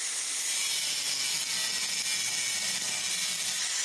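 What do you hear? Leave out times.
A steel scriber scratching marking lines onto a steel bar in short separate strokes, about nine of them.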